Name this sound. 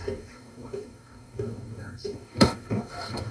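pet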